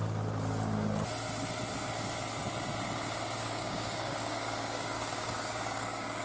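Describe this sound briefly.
Diesel tractor engine working under load while stuck in deep mud.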